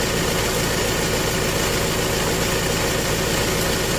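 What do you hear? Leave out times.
Light truck engine idling steadily.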